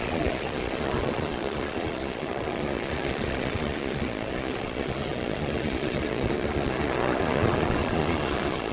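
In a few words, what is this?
ocean waves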